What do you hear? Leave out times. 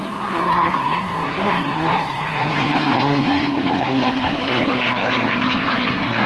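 North American P-51D Mustang's Packard Merlin V12 engine and propeller in flight through aerobatic maneuvers, the engine note sliding up and down in pitch.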